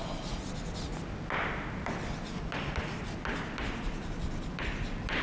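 Chalk writing on a chalkboard: faint scratching with about eight sharp, irregularly spaced taps from a little under one and a half seconds in.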